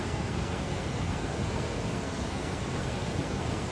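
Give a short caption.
Water rushing over a river weir.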